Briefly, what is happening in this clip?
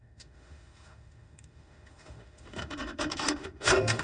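Small clicks and scrapes of a screwdriver working at the quick-connect fitting of a fuel-line filter.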